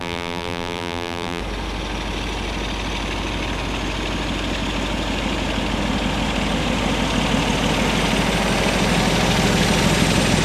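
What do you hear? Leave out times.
Two Class 47 diesel-electric locomotives with Sulzer twelve-cylinder engines running as they haul a freight train slowly past.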